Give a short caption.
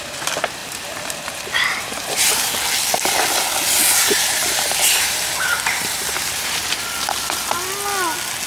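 Vegetables sizzling in a pot over a wood fire while a wooden spoon stirs them, scraping against the pot.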